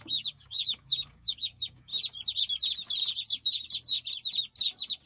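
A brood of native chicken chicks peeping: many short, high chirps overlapping in quick succession with hardly a break.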